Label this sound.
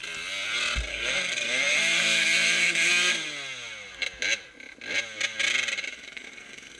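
motorcycle engine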